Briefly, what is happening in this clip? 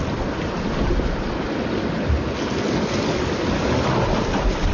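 Sea waves washing against shore rocks.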